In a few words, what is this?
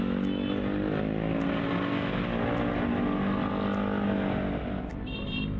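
road traffic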